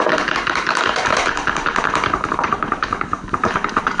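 Paper flour bag being shaken and tapped over a bowl to sift flour out, a fast run of light papery taps, about ten a second, getting fainter toward the end.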